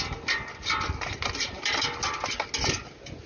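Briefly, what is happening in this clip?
A fish being unhooked inside a stainless steel bin: irregular metallic clicks and taps as the hook, tool and fish knock against the steel, some with a short ring.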